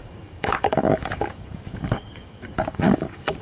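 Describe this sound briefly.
Irregular crunching steps and sharp clicks from handling a handheld camera while walking, over a faint steady high whine.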